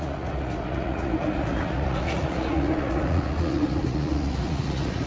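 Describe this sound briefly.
Articulated city bus driving in to the stop and pulling up close by, its engine and tyre noise growing steadily louder.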